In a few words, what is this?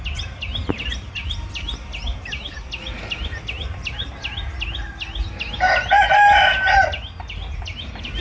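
rooster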